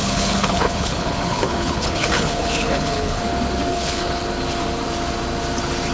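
Inside a moving LiAZ-5292.65 city bus: steady rumble of the engine and running gear with a thin steady whine, and a few light knocks and rattles from the body.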